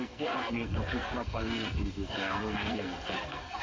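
A man's voice, heard as drawn-out, wavering pitched sounds that stop and start, over a low rumble.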